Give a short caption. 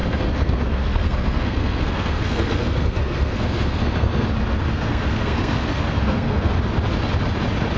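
Freight cars of a long mixed freight train rolling past close by: the loud, steady running noise of steel wheels on the rails, strongest in its low rumble.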